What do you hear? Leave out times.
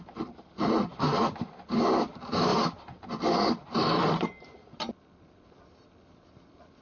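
Fine-toothed Japanese hand saw cutting protruding wooden dowel pins off flush with a board: quick, even rasping strokes that slow into five or six separate strokes.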